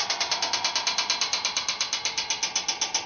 Calle Calvario, Guadalest, Alicante, Espagne - Castel de Guadalest - Espagne - Tourniquet métallique
Castel de Guadalest - Province d'Alicante - Espagne
Tourniquet métallique
Zoom F3 + AKG 451B